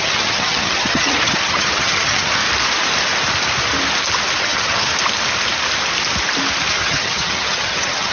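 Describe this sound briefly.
Steady rain falling, an even hiss that eases slightly over the stretch.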